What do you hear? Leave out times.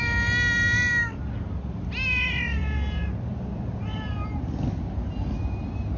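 A domestic cat meowing loudly and repeatedly, about six meows.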